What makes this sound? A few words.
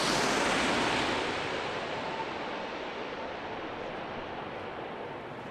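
jet airliner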